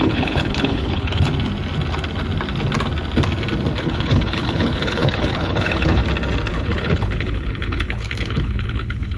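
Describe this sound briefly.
Model steam tank locomotive and coaches running along the layout's track.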